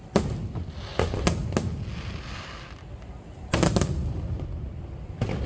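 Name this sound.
fireworks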